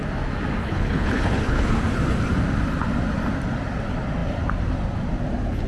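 Street ambience: a steady low rumble of traffic that swells for a couple of seconds about half a second in, with a few faint ticks.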